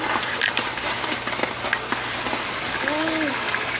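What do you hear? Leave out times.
A lit handheld sparkler fizzing with a faint crackle.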